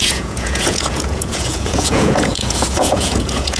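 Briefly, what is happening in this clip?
Handling noise in an engine bay: scattered light clicks and crinkly rustling as a hand brushes and presses among corrugated plastic hose loom and lines.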